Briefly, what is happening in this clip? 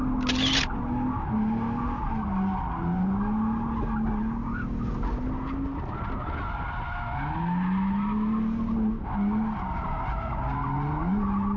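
Infiniti G35's VQ V6 engine heard inside the cabin, revving up and down again and again through a drift run, with tyres squealing.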